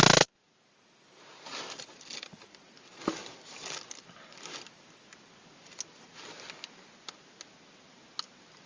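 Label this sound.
stun gun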